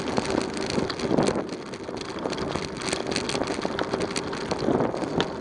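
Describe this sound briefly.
Bicycle riding noise: tyres rolling over a rough road with a steady hum, the bike and camera mount rattling, and a few sharp knocks over bumps.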